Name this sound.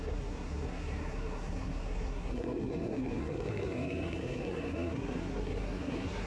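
vehicle engine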